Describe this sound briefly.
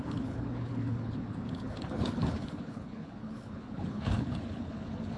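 Cabin sound of a moving road vehicle: steady engine drone and road noise.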